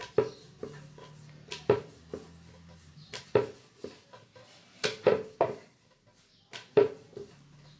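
Wooden rolling pin knocking and rolling on a wooden board as puri dough is flattened and rolled out: a string of irregular sharp clacks.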